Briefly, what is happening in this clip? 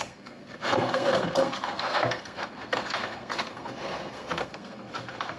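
Irregular small clicks and scrapes of hand work on stiff white pieces, as zip ties are threaded through them and pulled tight to hold them together.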